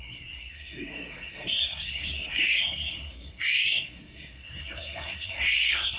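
Baby monkey giving short, shrill squealing cries, three loud ones about two and a half, three and a half and five and a half seconds in, over faint high chirping while it is being soaped.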